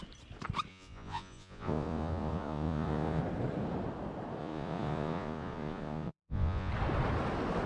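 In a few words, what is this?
wind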